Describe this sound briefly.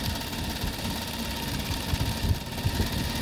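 Super 8 film camera running, its motor giving a steady thin whir over hiss, with irregular low wind rumble buffeting the microphone.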